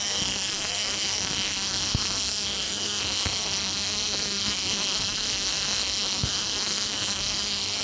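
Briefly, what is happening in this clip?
Homemade Tesla coil driven by a 12-volt Royer flyback driver, drawing a small arc to a screwdriver.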